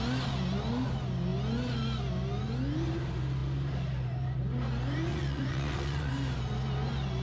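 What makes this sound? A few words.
car engine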